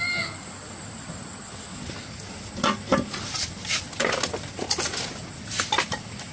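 A series of irregular, sharp knocks and light clatter, like objects being handled, about half a dozen of them, the loudest about two and a half seconds in.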